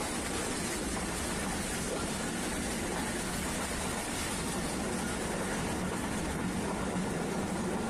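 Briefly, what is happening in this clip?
Running noise of a moving passenger train heard from inside a coach by an open window: a loud, steady rumble and rush of wheels on rails.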